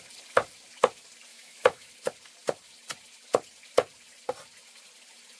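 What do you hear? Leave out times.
Large chopping knife striking through bunches of leafy greens onto a stone slab.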